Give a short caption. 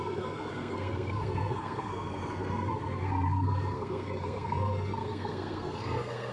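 JCB 3DX backhoe loader's diesel engine running and revving as the machine drives and works its loader, rising and falling with a whine and a few louder surges.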